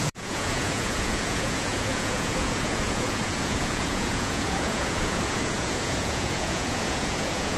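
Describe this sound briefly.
Steady rush of falling water from Girlevik Waterfall, many thin strands pouring down a rock cliff at a low late-summer flow.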